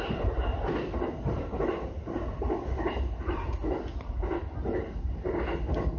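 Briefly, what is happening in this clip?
E233-series electric train running at speed, heard from inside behind the cab.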